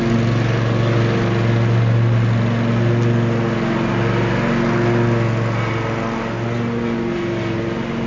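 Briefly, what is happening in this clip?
Bobcat stand-on commercial mower's engine running steadily while mowing, a continuous even engine hum.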